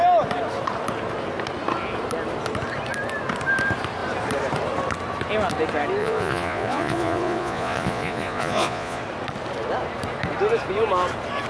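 A soccer ball juggled off foot, knee and head: a string of short taps, roughly one every half second and not evenly spaced. Players' voices call out now and then.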